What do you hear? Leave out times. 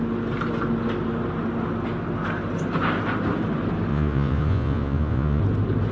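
A steady low hum over a bed of background noise, with a few faint soft clicks.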